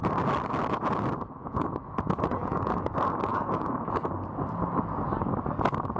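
Wind buffeting the microphone over the steady rush of a sport-fishing boat running through choppy sea, with frequent sharp spatters of spray.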